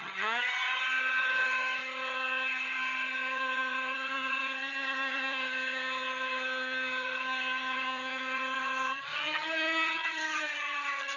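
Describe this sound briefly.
Handheld electric wood router running with a steady whine as its bit cuts along the edge of a wooden door frame.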